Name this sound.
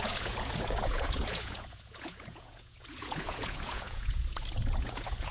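kayak paddle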